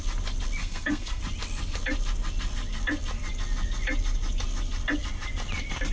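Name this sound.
model steam engine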